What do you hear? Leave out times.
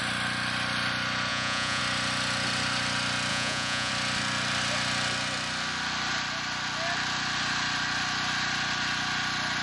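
Portable generator's small engine running steadily, giving a constant hum.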